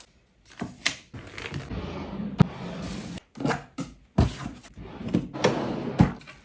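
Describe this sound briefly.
Bottles, tubes and other hair-care items being handled and set down in a drawer: a string of short knocks and clatters with some rustling of packaging, ending in louder knocks as a hair dryer and its cord go in.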